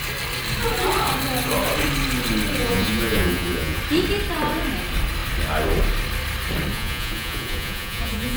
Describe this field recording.
soundmap international, social ambiences/ listen to the people - in & outdoor nearfield recordings